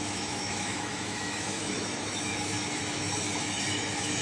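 Small animal-feed pellet machine running under load, pressing feed mash into pellets: a steady mechanical grinding noise with a constant low hum.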